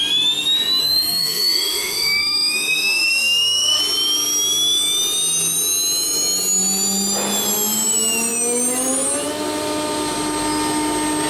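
Whine of a Blue Elephant 2030 ATC CNC router spindle spinning up, rising steadily in pitch for about ten seconds. It then changes suddenly to a steady whine at constant speed.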